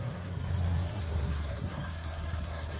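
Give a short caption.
A 1982 Massey-Ferguson 230 tractor's Perkins AD3.152 three-cylinder diesel engine idling steadily.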